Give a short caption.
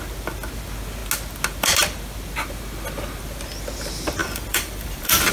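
Small plastic wire-harness connectors being worked loose and unplugged from a circuit board: a scatter of light plastic clicks.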